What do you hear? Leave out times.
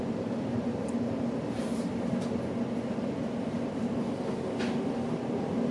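Electric commuter train running, heard from inside the carriage.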